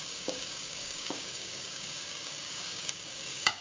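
Onion and tomato and pepper paste sizzling steadily in butter in a stainless steel pot as boiled white beans are tipped in and stirred with a wooden spoon. A few light knocks against the pot break through the sizzle, the loudest a sharp one near the end.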